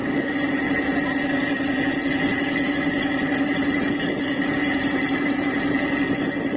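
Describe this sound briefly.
River boat's engine running steadily under way, a constant drone with a strong steady hum that does not change.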